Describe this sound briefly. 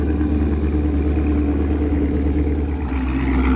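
Chevrolet Camaro SS 6.2-litre V8 running with a steady deep rumble.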